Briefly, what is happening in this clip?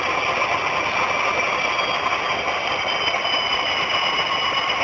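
Model diesel locomotives' small electric motors whining steadily as they run slowly along the track, with the running gear rattling.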